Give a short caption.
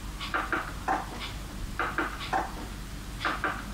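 Fisher-Price Aquarium Cradle Swing running: its swing mechanism gives off quiet, short clicks in small groups, repeating in a steady rhythm as the seat swings back and forth.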